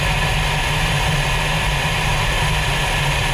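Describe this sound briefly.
Steady cockpit noise of a fighter jet in flight: engine and airflow rumble with a constant high whine, unchanging throughout.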